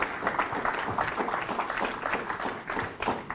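Audience applauding: dense, irregular clapping from many hands that fades out near the end.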